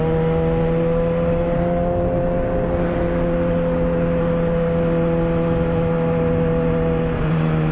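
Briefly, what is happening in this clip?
600-class inline-four sport bike engine heard from the rider's seat.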